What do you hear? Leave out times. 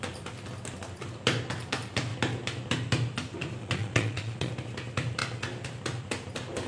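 Fingers patting soft rice-flour dough flat on an oiled plastic sheet.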